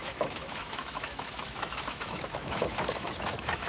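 Donkey hooves clip-clopping as a stream of donkey carts passes, an irregular clatter of many quick, overlapping clicks.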